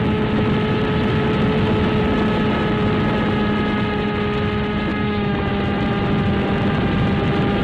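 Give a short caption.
Electric pusher motor and propeller of an AXN Floater Jet RC foam plane, heard from its own onboard camera: a steady, loud drone in flight, its pitch shifting slightly a couple of times, over a rushing haze of air noise.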